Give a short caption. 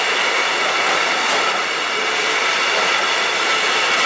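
Container flat wagons of a long intermodal freight train rolling steadily past, the wheels on the rails making a continuous rumble with a steady high whine over it.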